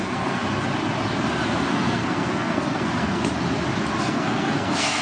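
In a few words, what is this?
street traffic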